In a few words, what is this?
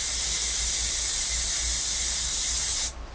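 spray can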